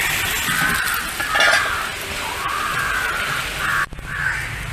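Crows cawing, with a short metal clink about one and a half seconds in as the aluminium lid is set on the appam pan. The sound drops out for a moment around four seconds in, then the cawing comes back louder.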